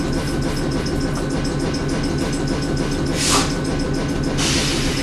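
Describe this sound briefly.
AK-2 reciprocating air compressor of an Ohmi Railway 800-series electric train, running with a steady rhythmic clatter beneath the floor while the train stands.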